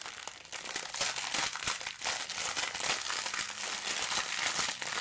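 Dry uncooked noodles cracking and snapping inside a sealed plastic snack bag as it is squeezed and crushed by hand, the wrapper crinkling with them: a dense, continuous crackle.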